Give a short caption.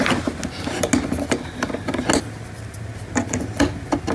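Irregular clicking and rattling of small metal screws and cam bolts being handled and fitted into holes in a white laminated particleboard cabinet panel.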